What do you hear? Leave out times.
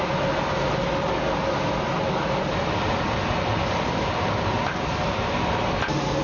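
Steady roar of commercial kitchen machinery, a gas-fired stir-fry kettle and its ventilation, with a constant mechanical hum of several steady tones while cabbage is stir-fried in the kettle.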